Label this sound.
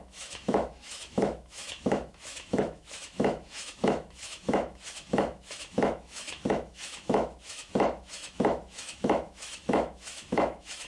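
soba knife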